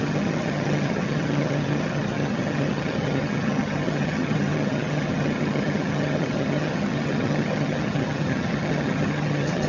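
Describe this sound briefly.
Steady low rumble with a faint hum.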